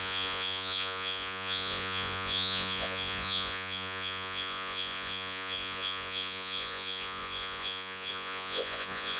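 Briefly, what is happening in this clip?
A metal ladle clinking and scraping now and then against a clay pot as thick curry gravy is stirred, over a fast, evenly repeated high chirping in the background.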